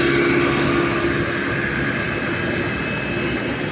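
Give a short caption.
Road traffic: a motor vehicle passing.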